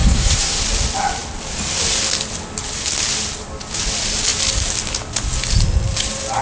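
Dry plant stalks rustling and crackling as they are dragged through grass and batted by a kitten, with a few low bumps.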